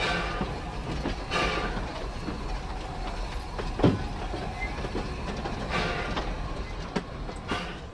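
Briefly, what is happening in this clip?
1910 Vulcan 0-4-0 steam locomotive running slowly, heard from the cab.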